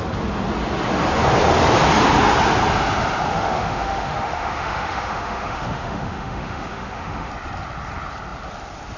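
A vehicle passing on the road, its tyre and engine noise swelling to its loudest about two seconds in and then slowly fading away.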